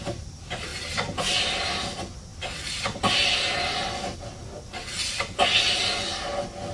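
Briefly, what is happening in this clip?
Hand plane shaving the edge of a rift-sawn white oak board, a series of rasping strokes with a short pause between each.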